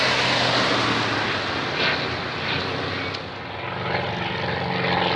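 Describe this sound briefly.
Light propeller aircraft piston engines droning overhead.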